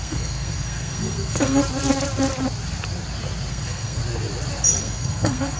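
Steady high-pitched buzz of a forest insect chorus. A short pulsing call rises over it about two seconds in, and a few thin high notes and a sharp click come near the end.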